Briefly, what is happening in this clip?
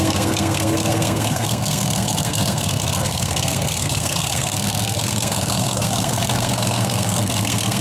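A drag-racing car's engine running at a loud idle.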